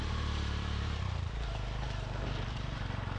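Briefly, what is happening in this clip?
Motorbike engine running steadily.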